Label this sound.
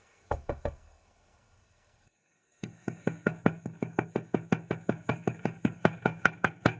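knocking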